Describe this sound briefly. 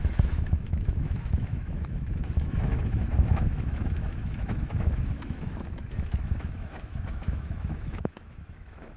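Wind buffeting a chest-mounted camera's microphone as a mountain bike rattles down a dry dirt trail.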